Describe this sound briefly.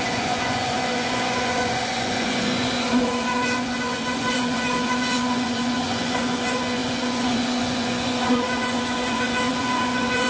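CNC router spindle carving wood: a steady motor whine under a constant hiss of the bit cutting.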